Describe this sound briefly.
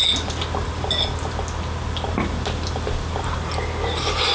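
A person eating with cutlery: quiet chewing, with scattered sharp clinks of cutlery on a plate or takeaway container.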